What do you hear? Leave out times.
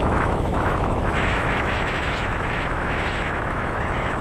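Wind and rolling-tyre noise picked up by a bicycle-mounted GoPro's microphone while riding: a steady low rush whose upper hiss swells and fades unevenly.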